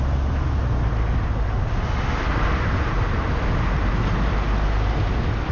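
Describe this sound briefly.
Car driving through city traffic: a steady low road-and-engine rumble.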